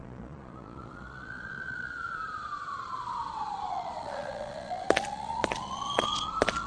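A siren wailing in slow rises and falls over a low rumble. About five seconds in, sharp ticks about twice a second and a low drone come in.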